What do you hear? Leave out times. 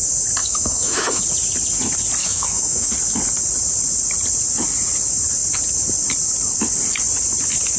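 A high-pitched insect chorus, crickets or similar, trilling steadily, with scattered small clicks and taps throughout.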